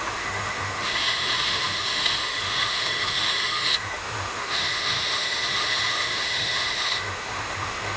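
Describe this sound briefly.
Wet-stone bench grinder with a reduction gearbox.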